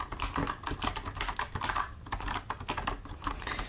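Typing on a computer keyboard: a continuous run of irregular key clicks.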